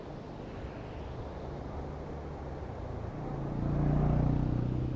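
Vehicle engine running steadily on the road, with road and wind noise. About four seconds in, a louder engine sound swells for a second or so and then eases back.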